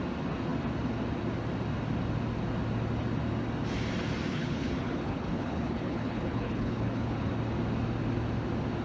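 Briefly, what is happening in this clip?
London Underground S Stock train standing at the platform, its onboard equipment giving a steady hum.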